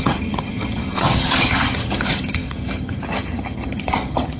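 Corrugated cardboard box being opened by hand: fingers picking and tearing at the taped flap, with a short run of tearing and scraping about a second in and a few light clicks and taps.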